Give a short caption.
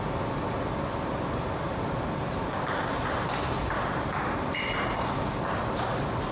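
Table tennis ball clicking off rackets and the table.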